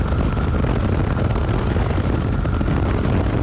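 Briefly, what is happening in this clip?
Loud steady rumble of a moving vehicle with wind noise on the microphone.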